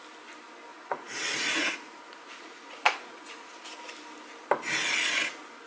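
A pastel stick drawn across a painted panel in two straight strokes, each a short scratchy rub lasting under a second and starting with a tap as the stick touches down. A sharp click falls between the two strokes.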